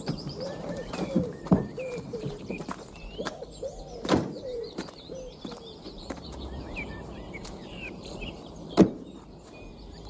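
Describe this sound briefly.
Birds chirping and calling in woodland, with a few sharp knocks of car doors being opened and shut.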